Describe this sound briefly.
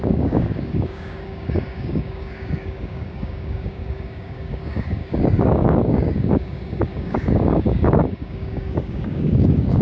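Wind gusting against the microphone in uneven surges.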